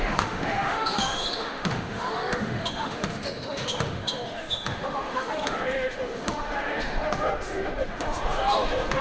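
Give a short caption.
Basketball being dribbled on a hardwood gym court, with short sharp bounces, over continuous chatter and calls from players and spectators in the gym.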